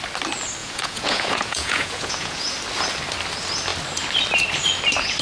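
Tent fabric rustling and crinkling as hands pull it over the poles, with sharp clicks and taps from the poles. Short repeated bird chirps sound in the background, more of them in the second half.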